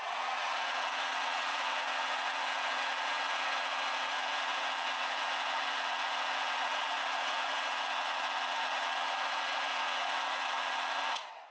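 Handheld blow dryer fitted with a narrow concentrator nozzle running steadily, a rush of air over a low steady hum and a faint higher whine. It comes up to speed at the start and cuts off suddenly shortly before the end.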